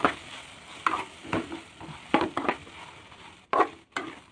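Metal spoon stirring and scraping okra and spice masala around a metal pot, with irregular scrapes and knocks against the pot over a steady frying sizzle.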